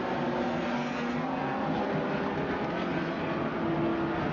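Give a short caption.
A pack of four-cylinder dash-series stock cars racing on a paved oval, engines held at high revs.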